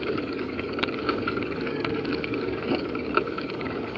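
Bicycle ridden uphill on asphalt, picked up by a handlebar-mounted camera: steady tyre and wind noise with small irregular clicks and rattles.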